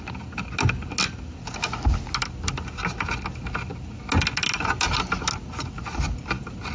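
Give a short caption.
Small flathead screwdriver working the screw of a roboRIO's power-input screw terminal: irregular light clicks and scrapes of metal on plastic.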